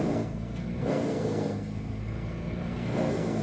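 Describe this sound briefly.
Two-stroke chainsaw bucking maple branches, its engine revving up and easing off over and over as it cuts. A steady engine drone runs underneath.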